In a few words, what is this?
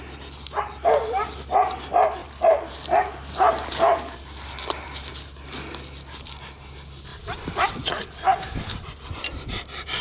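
dog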